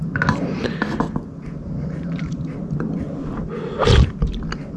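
A person eating a spoonful of chicken and potato soup close to the microphone: soft chewing with a few small clicks in the first second and a half, and a brief louder sound about four seconds in.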